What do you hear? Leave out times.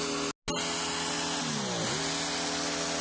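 John Deere riding lawn mower engine running steadily.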